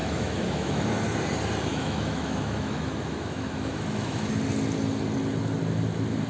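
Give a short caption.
Motorcycle engine running at a steady cruising pace, a droning hum under wind and road noise.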